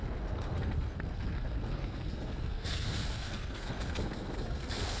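Wind noise on the microphone over the clatter and rattle of a mountain bike rolling over rough, rocky singletrack, with brief hissing surges about three and five seconds in.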